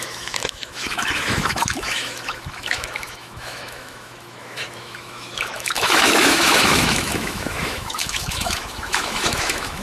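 Pool water splashing and sloshing as swimmers move through it, with one louder splash about six seconds in as a swimmer dives head-first under the surface.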